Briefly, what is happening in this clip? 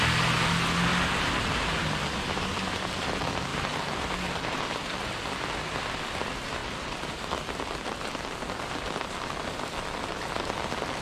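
Steady rain falling and pattering on surfaces, with many small drop ticks.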